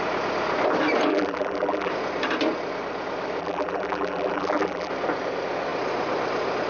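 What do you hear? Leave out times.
John Deere 410 backhoe's diesel engine running steadily.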